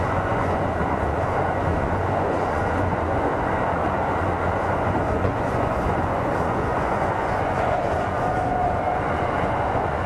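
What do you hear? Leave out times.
Kintetsu 1810-series electric train running, heard inside motor car Mo 1826.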